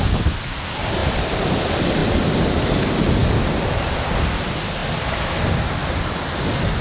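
Steady rushing of a nearby waterfall, with wind and spray buffeting the camera's microphone in uneven low rumbles.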